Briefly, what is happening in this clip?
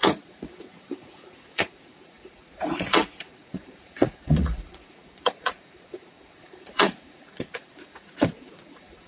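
Irregular metallic clicks and clinks of a wrench and mounting bolts as a Chevy Cavalier's alternator is unbolted by hand.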